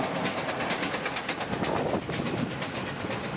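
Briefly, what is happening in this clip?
Diesel train idling with a steady hum.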